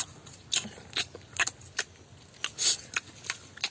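Crisp sour starfruit being bitten and chewed: about a dozen sharp crunching clicks at uneven intervals, with a longer crackle a little before three seconds.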